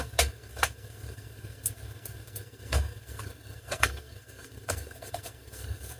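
Plastic retaining clips of a Dell Inspiron 17 5767's bottom panel clicking and snapping as the panel is wiggled loose by hand: about ten irregular, sharp clicks over a steady low hum.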